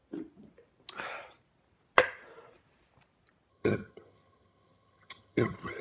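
A man belching after shotgunning a can of beer, two loud burps near the middle and end, with a gasping breath about a second in. A single sharp knock just after two seconds is the loudest sound.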